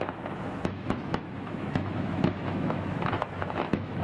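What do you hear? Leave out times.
Fireworks display: a continuous barrage of bangs and crackles, one after another without a pause.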